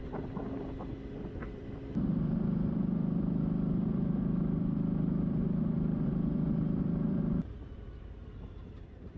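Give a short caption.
Vehicle engine running, badly recorded, in pieces that change abruptly.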